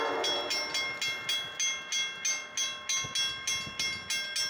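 Rail crossing warning bell ringing steadily, about three strikes a second, as the train's horn dies away right at the start.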